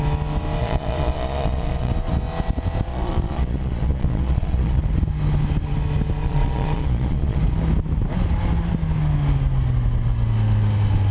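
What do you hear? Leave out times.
Sport motorcycle engine heard close up from the bike while riding: running steadily at speed.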